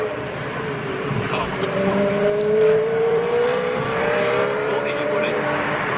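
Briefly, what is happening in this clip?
BMW M3 E92's V8 with a custom exhaust accelerating hard.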